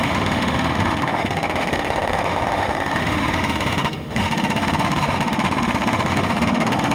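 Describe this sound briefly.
Diesel engines of backhoe loaders running steadily while the backhoe arm digs.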